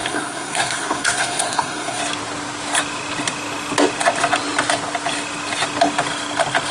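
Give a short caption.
Irregular clicks and taps of a small screwdriver and wire against the plastic screw terminals of a C25XP CNC control board as the probe input wire is fastened, over a faint steady hum.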